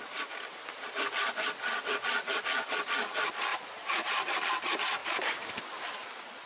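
Hand saw cutting through a small log with quick, even back-and-forth strokes, about four or five a second, in two runs with a short break partway through.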